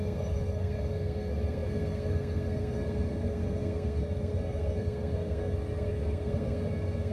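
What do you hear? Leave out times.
Cabin noise inside an Embraer ERJ-145 regional jet on final approach, flaps extended: a loud, steady rumble of airflow and the rear-mounted Rolls-Royce AE 3007 turbofans, with a constant engine whine over it.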